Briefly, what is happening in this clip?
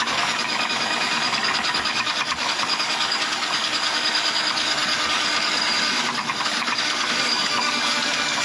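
Powered drain auger running steadily: a motor hum under dense rattling of the spinning cable as it works through a kitchen sink drain line clogged with grease.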